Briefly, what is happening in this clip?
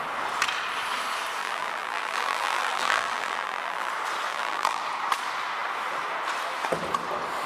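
Ice hockey play heard up close: steady scraping of skate blades on the ice, with sharp clacks of sticks and puck scattered throughout.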